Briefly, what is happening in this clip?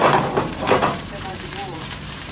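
Seafood pajeon sizzling in hot oil in a frying pan.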